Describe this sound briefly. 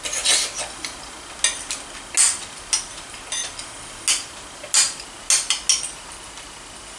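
Metal spoon clinking and scraping against a ceramic plate while curry rice is eaten from it: scattered, irregular sharp clinks, a few close together at times, over a quiet room.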